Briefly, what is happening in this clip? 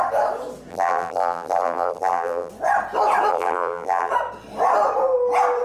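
Two dogs howling together at a street sweeper, long wavering howls that sink and rise in pitch, broken up by short barks.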